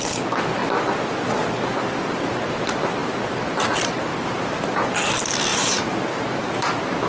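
Short, faint scratchy rasps of threads being pulled crosswise out of stiff woven Ban Roll interfacing tape with a pin, fraying its edge. There are a few separate strokes, the longest about four and a half seconds in, with a sharp tick about six and a half seconds in.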